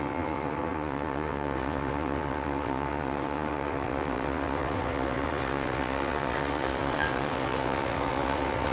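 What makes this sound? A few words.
tractor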